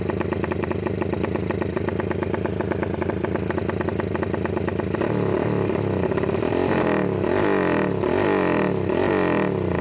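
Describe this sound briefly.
Motorcycle engines blaring through BSS aftermarket exhausts, tuned for the choppy 'helikopter' note.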